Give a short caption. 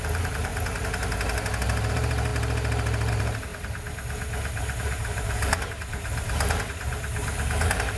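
Classic Ford Bronco engine running and revved by hand, swelling and easing off in loudness, with the knock that is heard mainly when it is revved. The cause is unknown; the suspects are lifters, pushrods, piston slap or loose rod caps.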